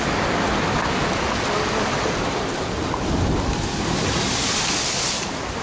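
Heavy storm surf on the Black Sea: waves crashing and churning, with the loudest crash about three and a half seconds in, followed by a high hiss of rushing water a second or so later.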